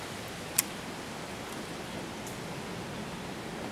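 PSE Tac-15 crossbow firing: one short, sharp snap about a second in, quiet for a crossbow, over a faint steady hiss.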